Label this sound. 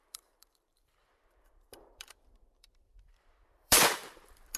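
shotgun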